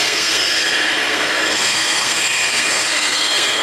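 Plunge-cut track saw running along its guide rail, trimming a new splinter guard strip flush with the blade: a loud, steady motor whine with cutting noise. The pitch falls near the end as the blade spins down.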